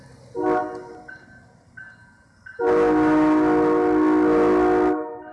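MBTA commuter train's air horn as the train departs, sounding a short blast about half a second in and then a long blast of over two seconds, a chord of several steady tones. This is the horn warning for the grade crossing.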